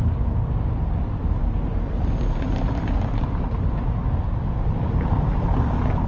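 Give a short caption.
City street ambience.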